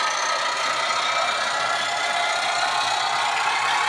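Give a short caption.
Model diesel locomotive's MS sound decoder playing a diesel engine running sound through its small speaker. The sound is continuous, thin, with hardly any bass, and its pitch drifts slowly.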